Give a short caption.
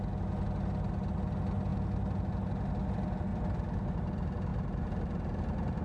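Van's RV-8's single propeller engine running steadily at takeoff power during the takeoff roll, heard from inside the cockpit.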